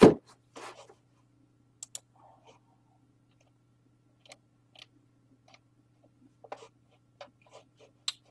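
Scattered faint clicks and taps of a computer mouse and keyboard, over a steady low hum.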